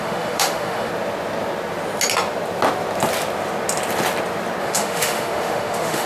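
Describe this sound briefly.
Salad being tossed by hand in a stainless steel bowl: raw napa cabbage leaves, apple and ham squelching and rustling as they are worked into the dressing.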